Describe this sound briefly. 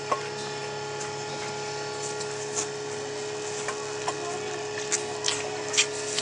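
A calf sucking milk from a large plastic bottle's rubber nipple, with scattered small clicks and rubbing as the bottle moves against the pen's bars, over a steady hum.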